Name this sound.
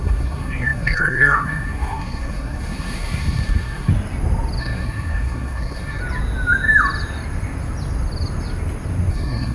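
bird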